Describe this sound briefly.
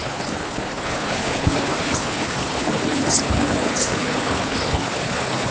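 Running stream: a steady rush and gurgle of flowing water.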